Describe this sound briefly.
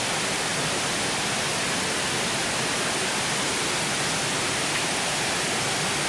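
Steady rush of a waterfall, an even hiss of falling water.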